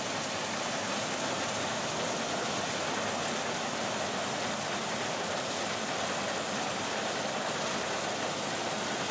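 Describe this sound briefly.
NS 920 combine harvester running steadily as it cuts and threshes standing crop: continuous engine and machinery noise.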